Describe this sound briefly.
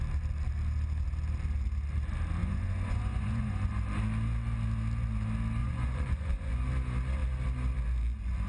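Kawasaki Teryx side-by-side's V-twin engine pulling hard over sand dunes, its pitch rising and falling as the throttle opens and eases, over a steady rush of wind and driving noise.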